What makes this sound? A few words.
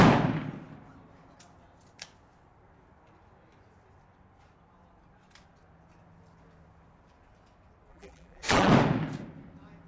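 revolver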